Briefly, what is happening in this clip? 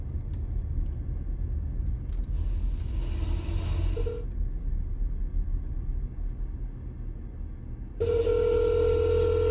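Telephone ringback tone over speakerphone: the called phone is ringing and not yet answered.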